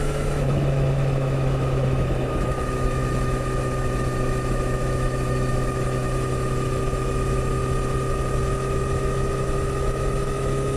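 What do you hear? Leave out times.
Kawasaki Z900RS 948 cc inline-four on its stock full exhaust system, running at highway cruising speed with wind noise.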